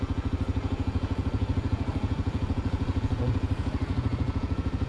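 Honda XR250 Tornado's air-cooled single-cylinder four-stroke engine idling steadily, an even pulse of about a dozen beats a second.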